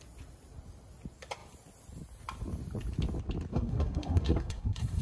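Wind buffeting the microphone, getting much stronger about two seconds in, with scattered sharp clicks and taps on top.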